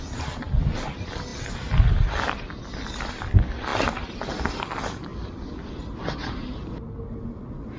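Wind buffeting the microphone, with irregular rustles and soft knocks, roughly one a second, as fly line is hand-retrieved and the rod and camera are handled.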